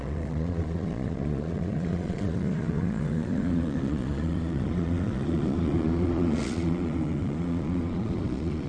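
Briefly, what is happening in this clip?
Fire pumper truck's diesel engine running and pulling away.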